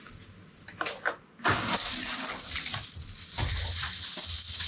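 A few light clicks of small game pieces being set down on a table. Then, about one and a half seconds in, a dense crackling rustle starts as hands dig through shredded crinkle-paper packing filler in a box.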